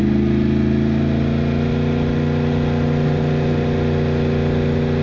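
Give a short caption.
Yamaha MT-10's crossplane inline-four engine running under way.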